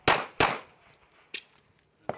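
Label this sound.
pistol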